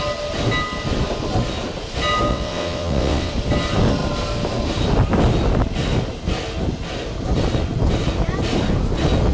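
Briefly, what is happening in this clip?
Strasburg Rail Road train pulling out, its wheels rumbling and clacking over the rail joints.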